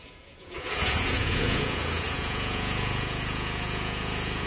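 Old four-stroke gasoline generator engine being pull-started: it catches about half a second in, comes up loud, then settles into a steady run.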